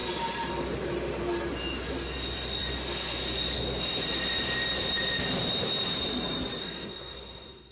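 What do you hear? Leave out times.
Steam-hauled passenger train passing close by.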